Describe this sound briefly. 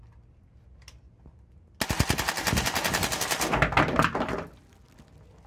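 Shell-ejecting toy M16 cap gun firing caps with sharp cracks.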